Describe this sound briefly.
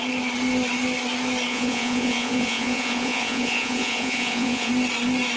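Electric mixer grinder switched on and running at a steady speed, its motor humming while the blades puree chopped apple, beetroot and carrot with water in a stainless steel jar.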